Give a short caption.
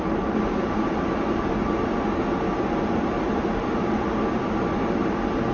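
Steady faint hiss with a low hum and a thin, faint tone: background room noise.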